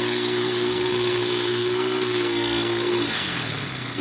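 Quad bike engine running steadily at speed, with wind rushing over the microphone. About three seconds in, the throttle is let off and the engine note falls away; near the end it is opened again and the note climbs quickly back up.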